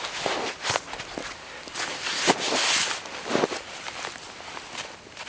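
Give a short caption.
A rolled canvas bundle being handled and pressed down on a forest floor.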